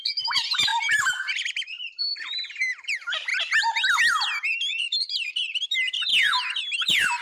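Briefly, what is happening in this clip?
Several songbirds singing and calling over one another: a dense, unbroken mix of quick chirps, whistles and squawks, with many short falling notes.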